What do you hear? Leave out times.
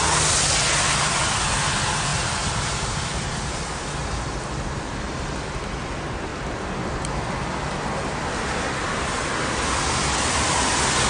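Airbus A380 landing.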